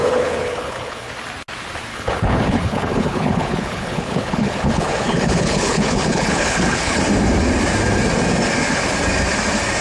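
Heavy rain hissing steadily, with a long rolling peal of thunder that breaks in about two seconds in and rumbles on, swelling again near the middle.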